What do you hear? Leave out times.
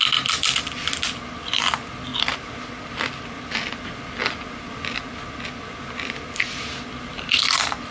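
Ridged potato chips bitten and chewed.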